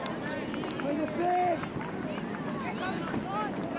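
Scattered, overlapping shouts and calls from people around an outdoor soccer match, with one louder drawn-out call about one and a half seconds in.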